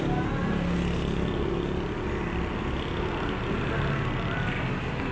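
Steady hum of street traffic, a constant rush of passing cars and motorbikes with no sharp events.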